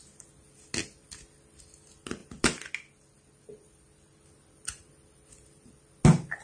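Slime being handled and squeezed: irregular short clicks and pops, with one louder low thud about six and a half seconds in.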